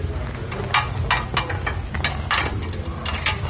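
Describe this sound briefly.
Puppy eating from a stainless steel bowl on a stand: chewing and the metal bowl clinking and rattling in bursts, with short pauses between them.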